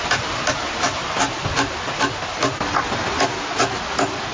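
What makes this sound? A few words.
tapping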